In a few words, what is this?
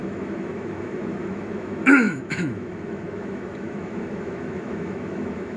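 throat clearing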